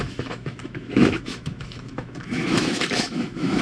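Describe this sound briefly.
Box cutter slicing through packing tape on a cardboard box, with irregular scraping and rustling of the cardboard and tape.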